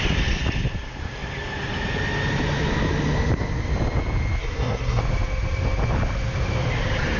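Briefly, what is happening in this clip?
Electric go-kart motor whining at racing speed.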